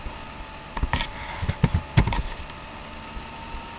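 A cluster of clicks and light knocks from objects being handled, with a brief rustle about a second in.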